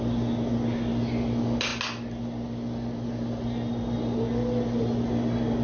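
Steady low hum over room noise, with a short sharp double click about one and a half seconds in.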